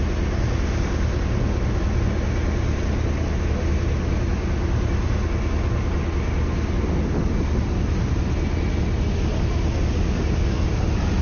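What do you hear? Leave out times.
A boat's engine droning steadily, heard from on board, with water rushing past the hull.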